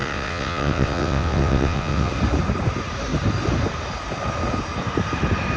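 Airliner's engines under takeoff power as it climbs away: a low, crackling rumble, with a faint high whine that fades.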